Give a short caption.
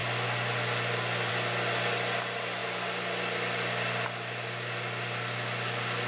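Craftsman 12-inch radial arm saw running with a steady hum.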